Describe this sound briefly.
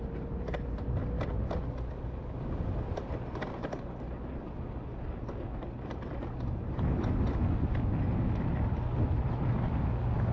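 Electric scooter riding along a paved path: a steady rolling and wind noise with frequent small clicks and rattles as the wheels cross the surface, and a faint steady whine.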